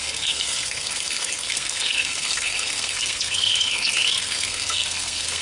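Steady trickling water with scattered short bird chirps, which come more often from about three seconds in.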